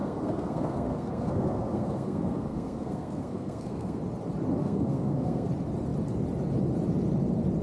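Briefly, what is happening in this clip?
Heavy stormy downpour in a thunderstorm.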